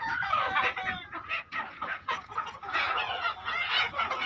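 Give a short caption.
A flock of Sonali and desi chickens in a shed: roosters crow several times.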